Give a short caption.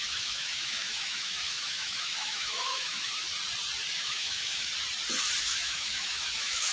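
Steady, even hiss of background noise, with a few faint soft knocks and handling sounds.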